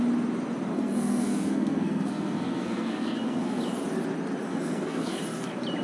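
Chalk scraping on a blackboard in long strokes as straight lines are drawn, over a steady low hum. A few short high-pitched squeaks are heard in the second half.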